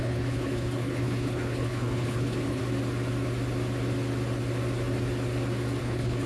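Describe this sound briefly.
Steady low hum of a running appliance motor, unchanging, with a fainter drone above it.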